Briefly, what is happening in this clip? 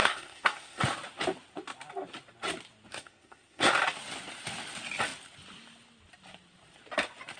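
Oil palm fronds being cut with a long-poled Camel King 111 sickle (sabit): irregular cracks and scrapes as the blade hacks and tugs at the frond bases.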